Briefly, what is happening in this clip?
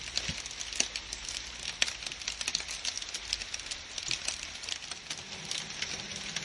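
Steady rain falling on garden leaves and grass: a constant hiss with many separate drops ticking and pattering.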